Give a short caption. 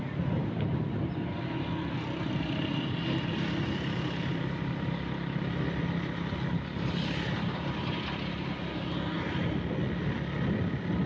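Motor vehicle running along a road, heard from aboard: a steady engine hum with road and wind noise.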